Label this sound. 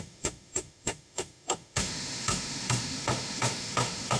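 hammer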